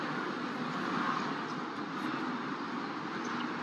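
Steady street traffic noise from a busy city avenue.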